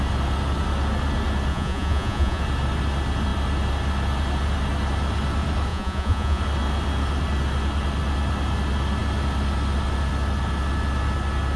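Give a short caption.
Helicopter in flight, its rotor and turbine engine running steadily: a loud, constant low drone of the rotor blades with a thin, even whine of the turbine above it.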